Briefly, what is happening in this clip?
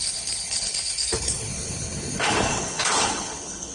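Handheld gas torch burning with a steady hiss as it chars a wooden hammer handle.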